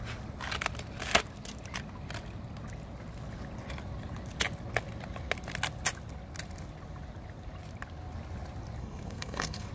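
A wolfdog's front paw striking and scraping thin creek ice, giving irregular sharp cracks and clicks as it breaks through, with water sloshing under the ice.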